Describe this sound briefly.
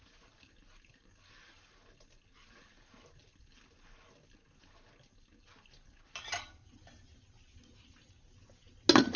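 Kitchen handling sounds: dishes, pots and utensils clinking and scraping, with short stretches of liquid noise. A single sharp knock late on is the loudest sound.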